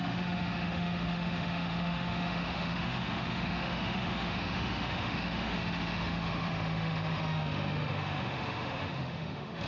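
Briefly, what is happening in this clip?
Diesel farm tractor running under load while pulling a rotavator through dry soil: a steady engine note under the rotavator's churning.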